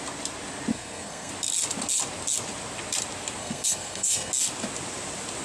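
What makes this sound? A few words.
ratchet wrench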